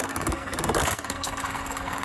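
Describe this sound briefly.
Homemaker stand fan running while a metal rod is jammed through its grille into the spinning plastic blades, which clatter and rattle rapidly against it over a steady hum.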